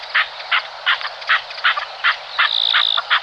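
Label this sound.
frog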